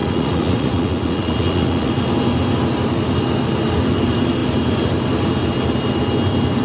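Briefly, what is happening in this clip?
Steady turbine noise from an Antonov An-124-100 standing on the ground as its nose visor rises: a high whine over a constant low rumble.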